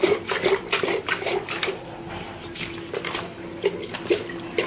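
Water sloshing and splashing inside a lead-acid battery case as it is shaken to wash sludge out of the cells: quick, rapid splashes for about two seconds, then fewer, spaced splashes.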